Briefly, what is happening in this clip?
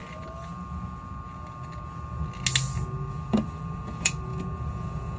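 Meitetsu μSKY electric train heard from inside the car as it gathers speed: traction motor tones slowly rising in pitch over a running rumble that grows louder.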